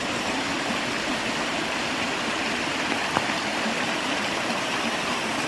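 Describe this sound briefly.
Rainforest stream rushing over rocks and small cascades.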